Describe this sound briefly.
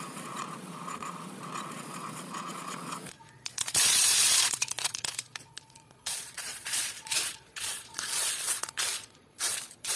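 Cordless drill with a long bit boring into a tree stump.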